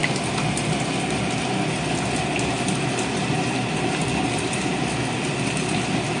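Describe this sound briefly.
Steady hiss and bubbling of cooking on a gas stove: a pot of squash, shrimp and string-bean broth at a rolling boil.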